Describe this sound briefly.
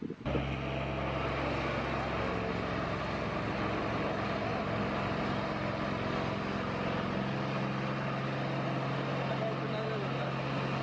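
Coconut-husk coir fibre processing machines running: a steady electric-motor hum with several held tones under a dense mechanical rattle.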